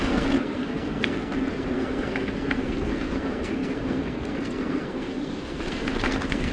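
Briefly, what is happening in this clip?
Mountain bike riding over a leafy dirt and grass trail.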